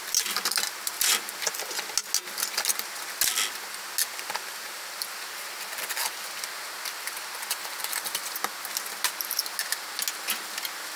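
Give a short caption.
Old black wall sheathing crackling and tearing as it is pulled off a timber wall by hand, with scattered knocks and rattles.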